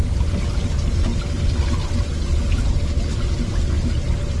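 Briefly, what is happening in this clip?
Water splashing, pouring and trickling as a big fish is scooped in a landing net and lifted, water streaming off the net, over a steady low wind rumble on the microphone.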